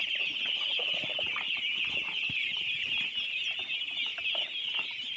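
A large flock of Indian Runner ducklings peeping all at once, a steady, dense chorus of many overlapping high peeps.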